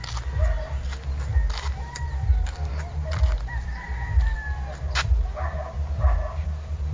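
A rooster crowing, its call curving up and down in pitch around the middle, over a loud, uneven low rumble like wind on the microphone, with a few scattered clicks.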